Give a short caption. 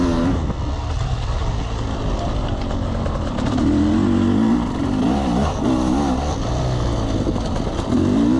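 Off-road dirt bike engine under load on a trail, its pitch rising and falling over and over as the throttle opens and closes, with a few brief drops where the throttle is shut off.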